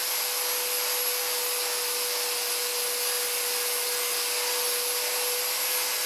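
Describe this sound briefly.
Angle grinder running steadily as its disc grinds the folded edge off a car door skin, a high whine over a hiss.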